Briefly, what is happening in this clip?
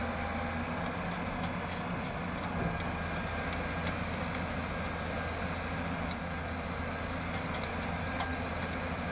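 Diesel engine of a Hyundai Robex 200W-7 wheeled excavator running steadily while it loads a dump truck, with scattered short sharp ticks over it.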